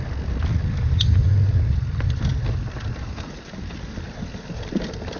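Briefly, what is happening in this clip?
Mountain bike riding fast over a leaf-covered dirt trail.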